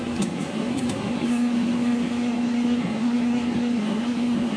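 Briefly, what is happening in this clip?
Steady electric motor hum of a running shop machine, such as a fan, with a strong low tone throughout.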